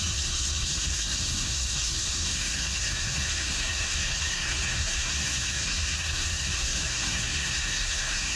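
CNC lathe finish-boring the inside of a 316 stainless steel part with a boring bar under flood coolant: a steady hiss of coolant spray and cutting over the low running of the spindle, with a faint steady whine.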